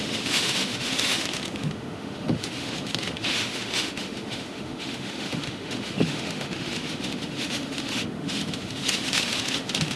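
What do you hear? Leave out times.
Rain pattering on a car's windscreen and body, heard from inside the cabin over the steady low hum of the car driving on a wet road.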